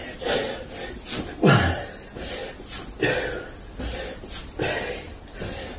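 A man breathing hard from exertion during burpees: heavy gasping breaths about every second, with one louder breath carrying a falling grunt about one and a half seconds in.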